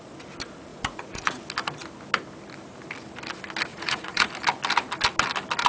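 Screwdriver turning small screws back down into a sunroof's metal guide: a run of light, sharp clicks, scattered at first and coming quicker and closer together in the second half.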